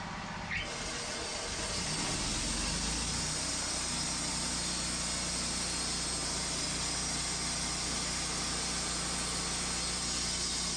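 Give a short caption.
Wood-Mizer LT35 portable band sawmill running.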